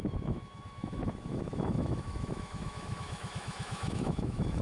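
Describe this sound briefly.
John Deere Gator 4x2 utility vehicle running, heavily buffeted by wind on the microphone.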